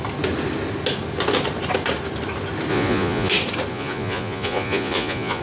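Irregular small clicks and taps of fingers handling the wiring and plastic cable connectors inside a stripped-down Tally T5040 passbook printer, with one sharper click about three and a half seconds in.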